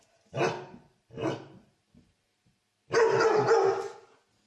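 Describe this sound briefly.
A dog barking.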